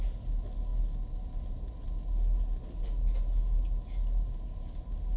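Steady low rumble of background room noise with a faint, thin steady whine above it.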